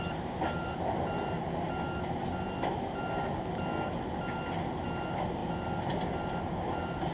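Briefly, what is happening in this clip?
A reversing alarm on site machinery beeping in an even rhythm over a steady heavy-machinery rumble.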